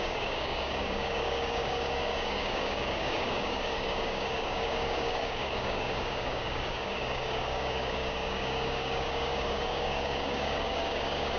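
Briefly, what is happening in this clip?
Motorcycle engine and wind noise heard from the rider's seat while cruising, a steady hum whose engine note slowly rises several times as the bike gathers speed.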